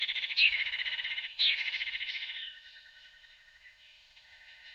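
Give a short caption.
Male lance-tailed manakins calling during their leapfrog courtship dance.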